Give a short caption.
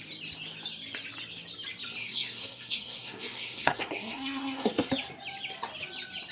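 Free-range native chickens clucking and calling among many short high chirps.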